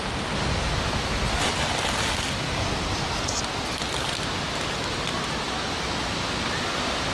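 Kittens eating dry kibble from a plastic tub: a few small, scattered crunches and clicks over a steady background hiss.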